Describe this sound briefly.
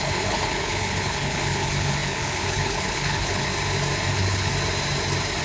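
Electric drill running steadily under load with a high motor whine, boring a bolt hole through deck lumber with a bit that has been dulled.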